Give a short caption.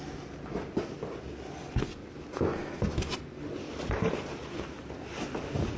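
Dresses being handled and shifted in a cardboard box: faint rustling of fabric with a few short knocks and brushes scattered through.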